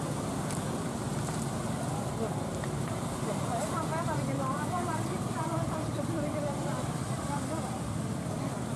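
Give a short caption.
Steady low rumble of vehicle engines.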